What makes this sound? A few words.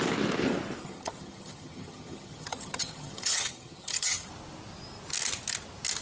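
shotgun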